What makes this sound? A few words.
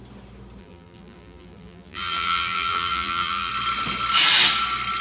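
cake pan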